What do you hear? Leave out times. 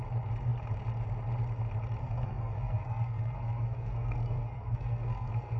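Steady wind rumble and road vibration on a handlebar-mounted GoPro Hero 4's microphone while riding a bicycle at speed along a paved path. The noise is loud and low throughout.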